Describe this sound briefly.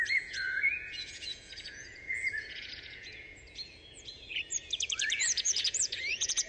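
Wild birds chirping in a busy chorus.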